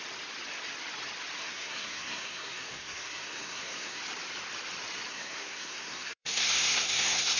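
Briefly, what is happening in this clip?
Rain falling steadily.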